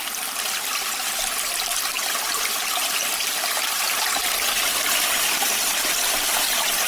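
A campfire crackling: a steady soft rush full of tiny pops and snaps, slowly getting a little louder.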